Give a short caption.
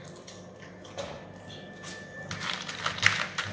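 A dog crunching dry kibble from a plate.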